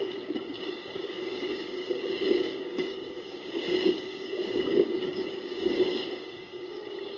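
Elephants wading and splashing in a shallow waterhole: irregular sloshing and splashing of water, swelling and falling in surges.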